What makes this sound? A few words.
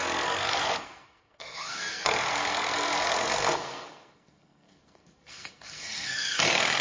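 cordless drill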